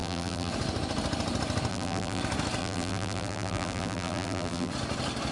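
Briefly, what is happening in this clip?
Single-cylinder diesel engine of a two-wheel hand tractor running steadily under way, with a fast, even beat.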